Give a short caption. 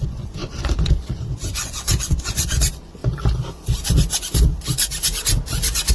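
Small stiff brush scrubbing a greasy metal engine part, bristles rasping in uneven strokes.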